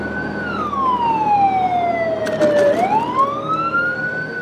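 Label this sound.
siren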